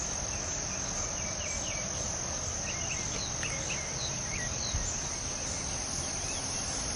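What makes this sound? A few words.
cricket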